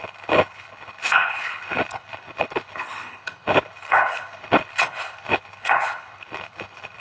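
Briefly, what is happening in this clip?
Kitchen knife slicing through a peeled orange and knocking down onto a wooden end-grain cutting board.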